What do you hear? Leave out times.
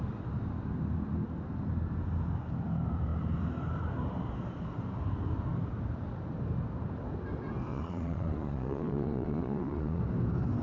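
Busy city road traffic: engines and tyres running together without a break.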